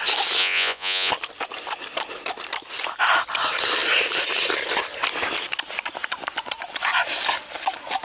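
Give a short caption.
Close-up eating sounds: rapid wet chewing and lip-smacking, with bouts of sucking and slurping, as people eat cooked eggs with their hands.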